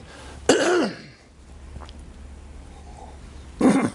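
A man clearing his throat about a second in, then again briefly near the end.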